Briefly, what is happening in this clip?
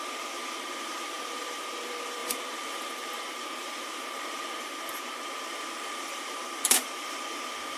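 Steady background hum with a thin constant whine, and a few light metal clicks as the parts of a clamp-style knurling tool are handled.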